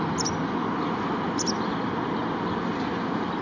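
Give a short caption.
Steady hum of distant city traffic.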